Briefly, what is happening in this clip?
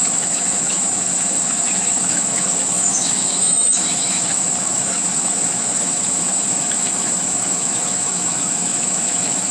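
Water trickling and splashing over the river rocks of a small homemade rock fountain.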